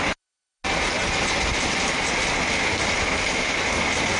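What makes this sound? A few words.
rain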